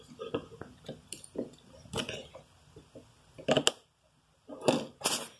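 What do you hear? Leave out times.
Irregular small clicks, taps and scrapes of fingers handling a disassembled Nokia 6600 slide phone's screen and plastic and metal parts on a wooden table.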